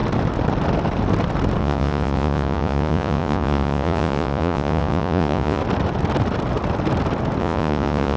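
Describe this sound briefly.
Steady rushing wind on the microphone of a camera mounted on a gyrocopter in flight, mixed with the aircraft's engine and rotor noise, unbroken throughout.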